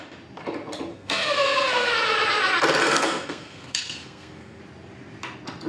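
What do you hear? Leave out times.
Cordless impact driver driving screws into a wooden roof frame.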